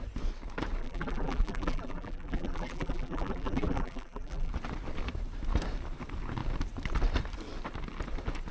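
Mountain bike ridden fast down a rough, rocky forest trail: the tyres rumble steadily over dirt and stones, and frequent sharp knocks and rattles from the bike come at irregular intervals.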